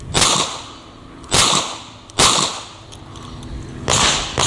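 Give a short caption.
A .38 Special Chiappa Rhino revolver fired in strings of shots, about twenty in all.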